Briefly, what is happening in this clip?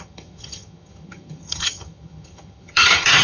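Slime being peeled, pressed and stretched by hand: scattered sticky crackles and small pops.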